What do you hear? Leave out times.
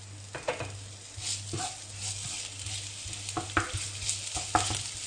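Minced garlic and ginger sizzling in oil in a stainless steel frying pan, stirred with a wooden spatula that scrapes and knocks against the pan.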